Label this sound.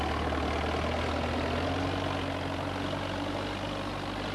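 engine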